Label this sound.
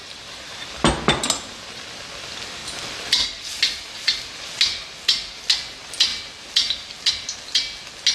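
frying food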